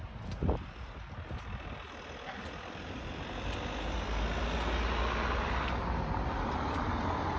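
Street traffic: a motor vehicle's engine rumble and road noise grow louder over a couple of seconds, then hold steady.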